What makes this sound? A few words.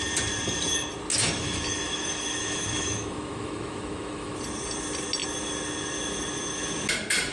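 hammer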